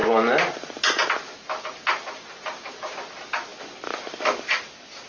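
Irregular light clicks and taps of a screwdriver working screws out of a laser printer's casing, a dozen or so small knocks spread over a few seconds.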